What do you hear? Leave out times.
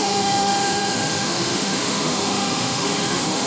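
CNC panel router milling film-faced plywood: the spindle's steady whine over the rushing hiss of the cutter and its dust extraction, the whine swelling and fading as the cutter moves through the sheet.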